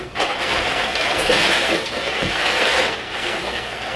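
Crumpled brown packing paper rustling and crackling as hands dig through it inside a cardboard shipping box, in a steady stretch that eases off near the end.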